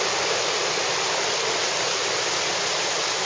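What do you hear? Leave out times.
Loud, steady rush of whitewater river rapids pouring over rocks.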